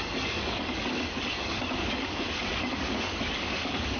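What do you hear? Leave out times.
Freight train of container flat wagons rolling past, with wheels clattering over rail joints.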